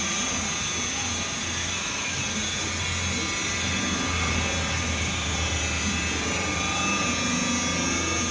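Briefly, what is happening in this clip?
DeWalt corded rotary polisher running steadily with a foam pad buffing a plastic truck headlight lens, its motor giving a constant whine.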